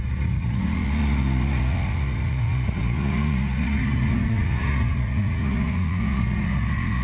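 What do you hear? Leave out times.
Sport motorcycle engine running at road speed, its pitch rising and falling as the throttle opens and closes, over a steady rush of wind.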